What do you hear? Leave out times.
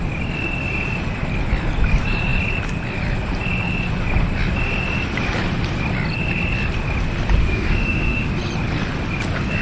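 Night-time insect calls.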